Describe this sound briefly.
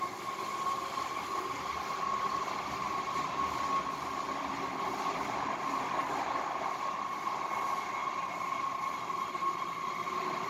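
MTR M-Train electric multiple unit running in a tunnel, heard from inside the car.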